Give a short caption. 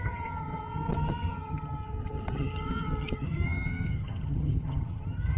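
Stray cats meowing over and over, calls overlapping at times.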